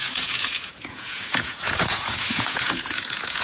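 Protective release film being peeled back from the adhesive surface of a diamond painting canvas: irregular crinkling and crackling, with a few sharp crackles.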